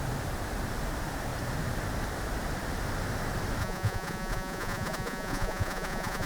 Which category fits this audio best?
Soundscapes > Nature